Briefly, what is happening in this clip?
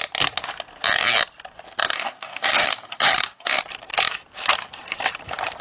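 Hard plastic parts of a 1985 Kenner Droids Side Gunner toy clicking, rattling and scraping in the hands as the side gun pod is worked loose.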